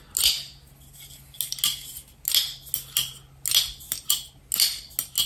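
Kizer Brat button-lock folding knife with a G10 integral handle and 154CM blade, flicked open and dropped shut over and over: about a dozen sharp clicks, often in quick pairs, as the blade snaps out and locks, then clicks closed. The opening snap is the sign of a very snappy detent.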